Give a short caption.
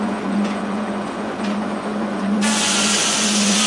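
Steam-powered sawmill's large circular saw, dating from the 1890s, spinning with a steady hum and light regular clicking.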